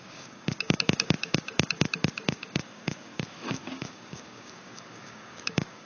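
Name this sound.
clicks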